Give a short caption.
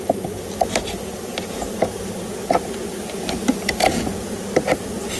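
Package honeybees buzzing in a steady hum, with scattered sharp clicks and taps from the wooden package slat and hive tool being handled.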